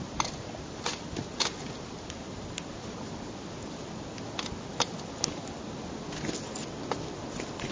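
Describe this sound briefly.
Dark-eyed junco pecking seed from a metal tray feeder: scattered light clicks.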